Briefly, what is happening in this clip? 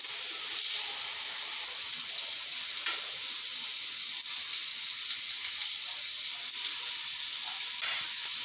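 Ghee sizzling steadily around coconut-semolina vadas shallow-frying in a pan: a continuous hiss broken by scattered sharp crackles.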